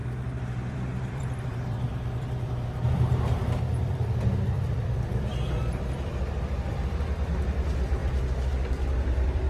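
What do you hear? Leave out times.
Kubota U55-4 mini excavator's diesel engine running steadily, with occasional short knocks and clanks.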